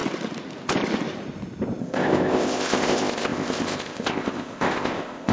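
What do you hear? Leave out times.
Consumer fireworks battery firing.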